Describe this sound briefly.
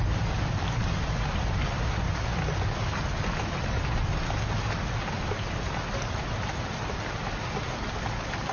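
Gentle, light rain falling steadily on a surface, an even patter of drops.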